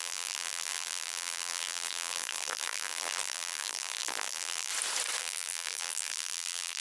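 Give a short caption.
Battered minari (water dropwort) pancake sizzling and crackling in a hot frying pan.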